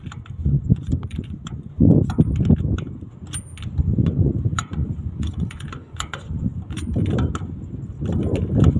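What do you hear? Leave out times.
Metal hand tools clinking and clicking against engine parts in many irregular sharp taps, over a low uneven rumble.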